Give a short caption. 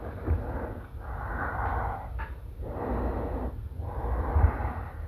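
A man breathing close to the microphone.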